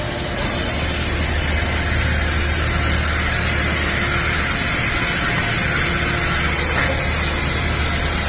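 Steady ambient hiss with a low hum underneath in an empty steel cargo hold, unchanging throughout.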